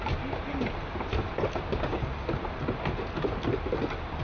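Goats' hooves clattering on wooden stairs as several goats trot down them, in a quick, irregular run of knocks.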